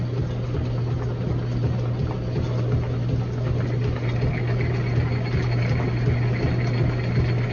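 Drill press running with a steady low hum, its bit cutting into a newly cast malleable iron rail section; a higher cutting note joins about halfway through.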